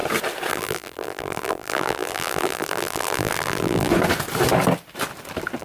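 Cardboard box and plastic wrapping rustling and scraping as a tower fan is slid out of its box, with a few sharper bumps about two-thirds of the way through.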